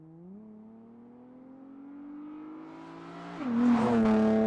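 Infiniti G35 sedan's 3.5-litre V6 running through a Z1 cat-back touring exhaust as the car accelerates toward the camera and passes by. The exhaust note climbs steadily, then grows much louder and drops in pitch as the car goes past, and cuts off suddenly near the end.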